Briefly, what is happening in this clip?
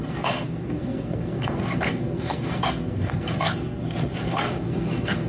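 Chef's knife slicing bell peppers into strips on a cutting board.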